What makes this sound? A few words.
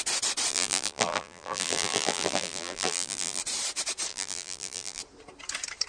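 spray can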